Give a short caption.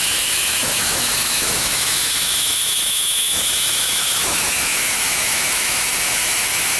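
Harsh noise wall recording: an unbroken, loud wall of static hiss.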